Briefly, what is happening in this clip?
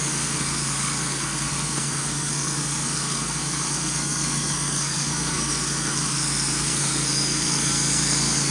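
Wood-Mizer portable band sawmill running under load, its engine driving the band blade through a large pine log in a slab cut.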